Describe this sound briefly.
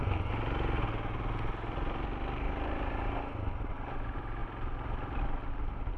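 Motorcycle engine running steadily while riding along a dirt track, under a continuous rush of wind and tyre noise.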